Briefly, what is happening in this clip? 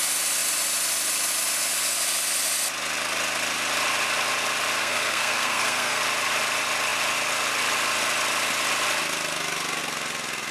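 Resaw bandsaw driven by an 11-horsepower gasoline engine, running under load as the blade cuts through a thick heart-pine plank, with a steady engine note and a high hiss of cutting.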